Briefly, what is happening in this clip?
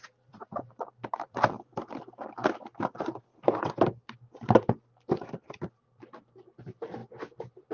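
A cardboard hobby box of 2013-14 Select basketball cards being opened and its foil packs handled.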